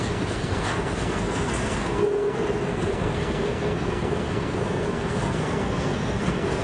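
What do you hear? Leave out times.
Freight train of covered hopper cars rolling past close by: a steady, loud rumble of wheels on rail with clickety-clack over the joints.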